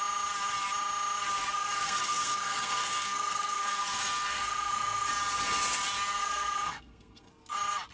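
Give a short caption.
Wood lathe running with a steady high whine.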